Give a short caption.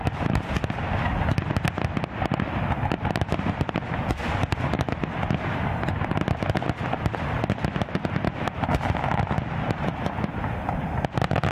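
Aerial fireworks shells bursting in quick succession.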